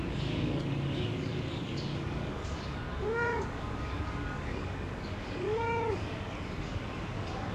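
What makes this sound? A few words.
cat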